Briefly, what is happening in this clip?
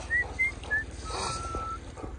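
Small outboard motor running steadily at low speed.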